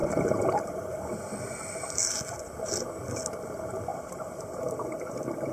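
Muffled underwater noise picked up through a dive camera's housing: a steady rushing haze, with a few brief crackles between about one and a half and three seconds in.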